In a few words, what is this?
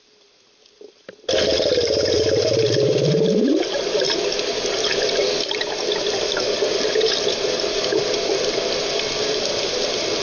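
water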